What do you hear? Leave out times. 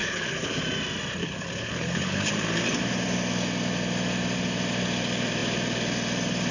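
Massey Ferguson 241 DI tractor's three-cylinder diesel engine labouring under load as it pulls a soil-laden trailer through soft, rutted ground.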